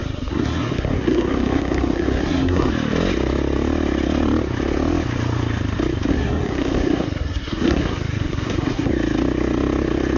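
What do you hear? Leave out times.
KTM 450 XC dirt bike's single-cylinder four-stroke engine running steadily under throttle while riding a dirt trail, with small rises and falls in engine speed.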